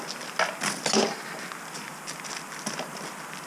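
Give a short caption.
A handful of sharp knocks and clacks.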